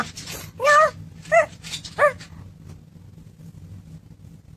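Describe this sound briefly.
Young tabby kitten meowing.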